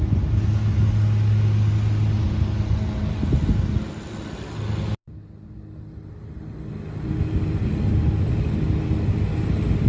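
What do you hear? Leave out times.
Garden tractor towing a Cyclone Rake leaf vacuum, its engine running steadily as it passes close.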